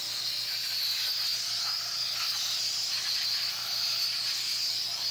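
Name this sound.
hiss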